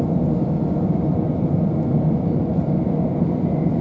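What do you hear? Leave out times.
Inside a c2c Class 357 electric multiple unit running at speed: the steady rumble of wheels on the track.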